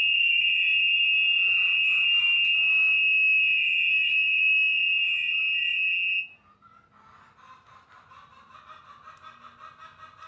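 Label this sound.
tone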